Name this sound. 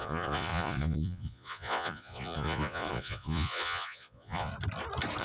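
water lapping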